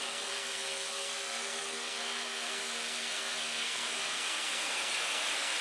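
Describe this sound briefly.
Modified two-wheel-drive pulling truck's engine at full throttle under load as it drags the sled, its pitch climbing and wavering as the wheels spin.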